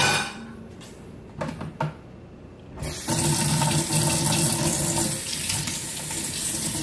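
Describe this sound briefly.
Dishes and utensils clinking and clattering at a kitchen sink.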